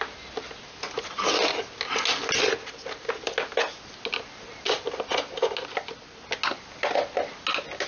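Small screwdriver prying and scraping at the plastic clip catches of a Karcher K2 pressure washer's pump casing: scattered sharp clicks and taps with a few short scraping rubs as the clips are pushed down and released.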